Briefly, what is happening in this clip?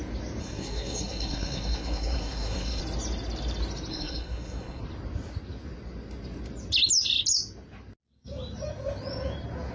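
Yellow-fronted canary (Mozambique canary) singing in short bursts of fast, high twittering and trills. There are four loud bursts.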